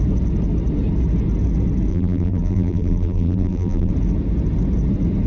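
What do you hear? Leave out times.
Steady engine and airflow noise of a Boeing 737-800 with CFM56-7B turbofans, heard inside the passenger cabin during the final approach to landing.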